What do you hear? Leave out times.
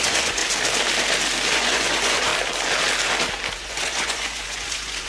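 Doritos tortilla chips pouring from their bag onto a foil-lined baking sheet.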